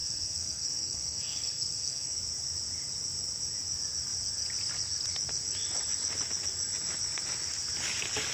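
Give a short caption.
Steady, high-pitched drone of a forest insect chorus, unbroken throughout.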